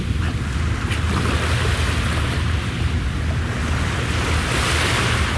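Sea water washing and wind, an even hiss that swells a little about five seconds in, over a steady low rumble.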